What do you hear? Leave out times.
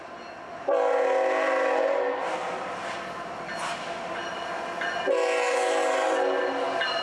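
Union Pacific freight locomotive's air horn sounding five chord blasts as the train approaches a grade crossing.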